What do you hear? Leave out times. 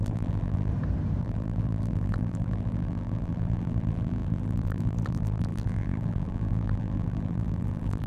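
A steady low rumble, with faint scattered clicks and ticks over it.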